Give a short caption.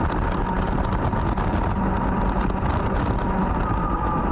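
Racing kart's 100cc two-stroke engine running continuously at speed, its pitch wavering slowly up and down as the revs change, over a steady rushing noise.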